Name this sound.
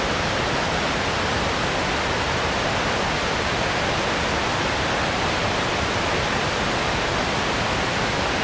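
creek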